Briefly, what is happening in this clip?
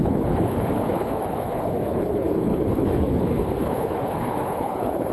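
Loud, steady wind buffeting the camera microphone, the rush of air from flying under a paraglider.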